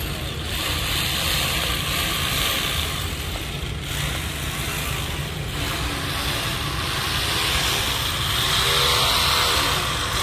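Steady outdoor road-traffic noise: a continuous rumble and hiss with no distinct events, a faint pitched sound rising out of it near the end.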